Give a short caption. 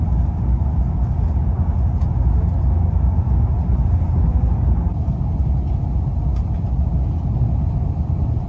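KORAIL 210000 series ITX-Saemaeul electric multiple unit running: a steady low rumble of wheels and running gear, with a few faint clicks scattered through it.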